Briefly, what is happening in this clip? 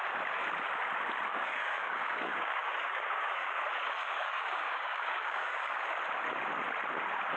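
Steady rushing of a mountain stream in the rain, an even hiss of water.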